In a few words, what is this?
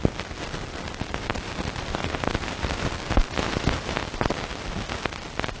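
static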